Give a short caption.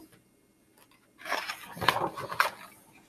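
Hardcover picture-book page being turned.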